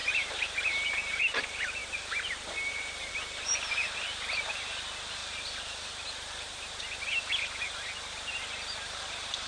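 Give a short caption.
Small birds chirping and twittering together.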